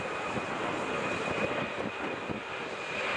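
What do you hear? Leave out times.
Boeing 767-300ER's twin jet engines at takeoff thrust during the takeoff roll: a broad, steady rumble with a thin high whine, growing louder as the airliner accelerates down the runway.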